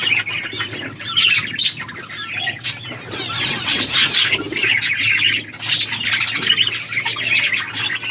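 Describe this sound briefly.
A flock of budgerigars chirping and chattering without a break, the warble dotted with many short, sharp calls and squawks.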